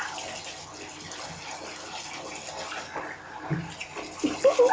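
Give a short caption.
Bathtub tap running steadily onto a head of hair as blue hair dye is rinsed out.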